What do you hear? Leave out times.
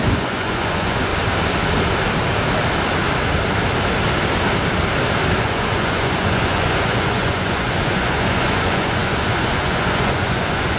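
Steady roar of floodwater released through the Pensacola Dam's open spillway gates: churning whitewater rushing down the Neosho River channel.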